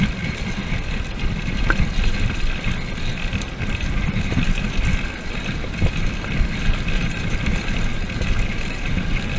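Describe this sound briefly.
Wind buffeting the camera microphone on a downhill mountain-bike ride, with a fluttering low rumble and a steady hiss of the bike rolling over the road.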